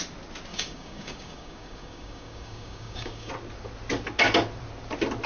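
Clicks and knocks of a metal apartment front door's lock and lever handle being worked. The loudest pair comes about four seconds in, with a few lighter clicks before and after it.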